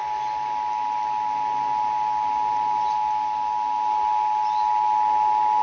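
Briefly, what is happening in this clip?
Emergency Alert System test played through a TV's speaker.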